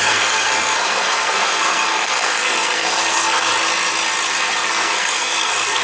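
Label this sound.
impact wrench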